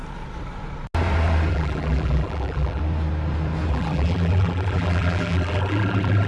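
An inflatable boat's engine running under way at speed, a steady loud hum that steps up slightly in pitch twice. It starts abruptly about a second in, after a quieter low hum.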